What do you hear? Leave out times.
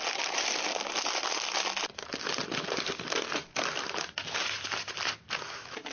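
Crinkling of plastic snack bags and kraft paper as packets are packed into a paper bag and cardboard box.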